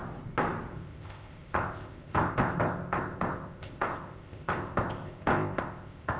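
Chalk writing on a blackboard: a quick, irregular run of short taps and scrapes, about a dozen strokes, as letters are chalked in.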